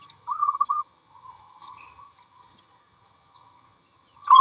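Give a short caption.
Zebra dove (perkutut) singing.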